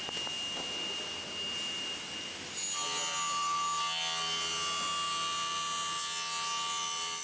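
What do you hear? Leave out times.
Promax Falcon CNC aluminium machining centre's spindle-mounted disc cutter notching an aluminium profile at 45 degrees. The spindle first whines with a steady high tone.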